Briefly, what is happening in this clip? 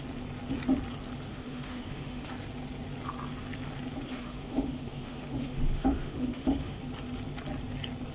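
Creamy pasta sauce simmering in a pan with a steady, faint sizzle, while a silicone spatula stirs and tosses the fettuccine, making scattered soft scrapes and taps against the pan.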